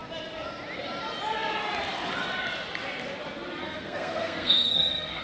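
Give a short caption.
Many overlapping voices chattering in an echoing school gym.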